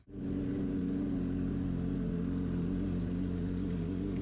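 Benelli TRK 502 X's parallel-twin engine running at a steady pitch while riding. The sound cuts out briefly just after the start.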